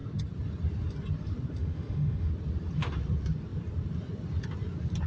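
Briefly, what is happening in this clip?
Car cabin noise while driving on a wet road in rain: a steady low rumble of engine and tyres, with rain on the windshield and a few scattered light ticks.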